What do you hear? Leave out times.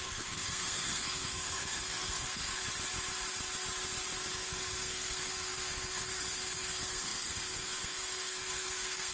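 Belt-type pipe notcher grinding a notch into a round steel pipe: the abrasive belt and its motor run loudly and steadily, a dense grinding hiss over a constant hum.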